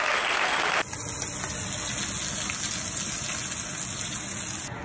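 A short burst of applause that stops abruptly about a second in, followed by the steady sizzle of salmon steaks frying in a pan.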